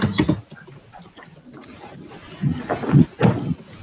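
Typing on a computer keyboard: a short run of keystrokes, a pause of about two seconds, then another run of keystrokes.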